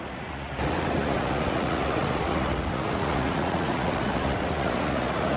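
Yosemite Creek rushing over granite cascades just above the brink of Upper Yosemite Falls: a steady, loud rush of water, stepping up in level about half a second in.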